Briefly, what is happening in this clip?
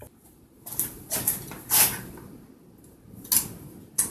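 Metal parts of a chainsaw engine and hand tools clinking and knocking as the engine is taken apart: about a dozen separate sharp clanks, irregularly spaced.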